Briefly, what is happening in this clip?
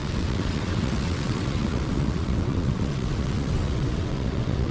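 Ocean surf washing and breaking against a rocky shoreline, with wind buffeting the microphone.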